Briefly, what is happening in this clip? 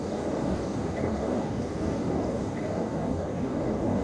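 Steady rushing outdoor noise, wind on the microphone mixed with a low distant rumble.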